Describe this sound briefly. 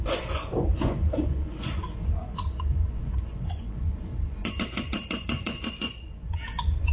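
Metal spoon clinking and scraping inside a small glass mustard jar as mustard is scooped out.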